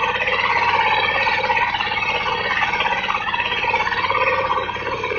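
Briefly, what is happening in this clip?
Single-cylinder diesel engine of a Quick two-wheel hand tractor running steadily under load while its rotary tiller churns the soil.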